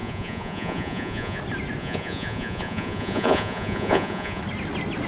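A sharp knock as the wooden lid of a beehive box is handled and lifted off, followed by a fainter knock under a second later. Behind it, a bird calls faintly in a quick run of short notes that slowly fall in pitch.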